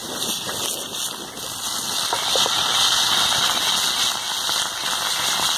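Chicken pieces sizzling in hot oil in a metal pan over a wood fire: a steady frying hiss, with some crackling from the burning wood underneath.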